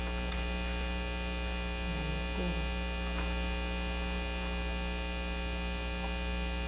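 Steady electrical mains hum with a buzzing edge, the same throughout, and a few faint clicks.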